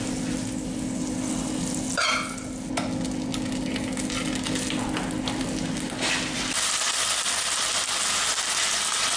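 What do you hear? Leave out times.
Butter melting in a nonstick frying pan as a metal knife pushes it around.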